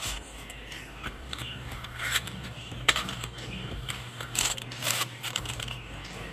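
Scattered short scrapes and knocks from hands working at a tricycle sidecar wheel's hub, with a steady low hum underneath from about one and a half seconds in until about six seconds.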